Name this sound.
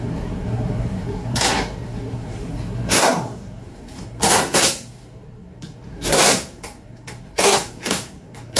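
impact wrench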